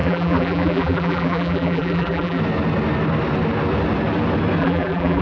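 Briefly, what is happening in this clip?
Jet airliner climbing out overhead after takeoff, its jet engines making a loud, steady rumble.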